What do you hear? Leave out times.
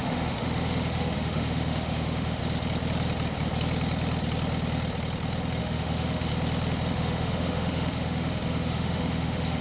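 1970 VW Beetle's air-cooled flat-four engine idling steadily.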